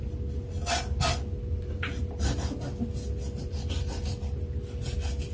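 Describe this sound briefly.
Knife filleting a large fish on a wooden cutting board: soft scraping and rubbing as the blade works through the flesh, with a few sharp knocks scattered through.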